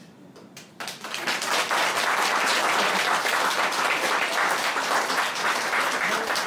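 Guests clapping: applause breaks out about half a second in and carries on as a dense, loud patter of many hands, starting to thin near the end.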